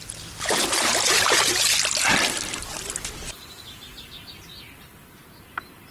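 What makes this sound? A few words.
fish splash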